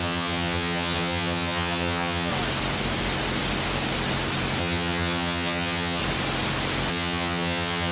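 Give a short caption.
Steady static hiss at an even level, with a low electrical hum underneath.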